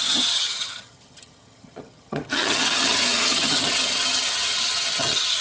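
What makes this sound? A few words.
cordless drill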